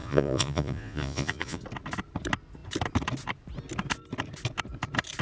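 Ratchet on a socket extension clicking in quick, uneven runs as it is worked back and forth, tightening a nut fully.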